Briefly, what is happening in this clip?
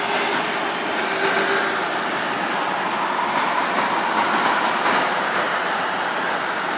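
Steady road and wind noise of a moving car, heard from inside it, rising and falling a little with speed.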